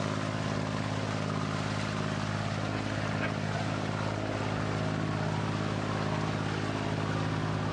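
A small ferry boat's engine running steadily under way, heard from on board as an even hum of several low tones over a steady hiss.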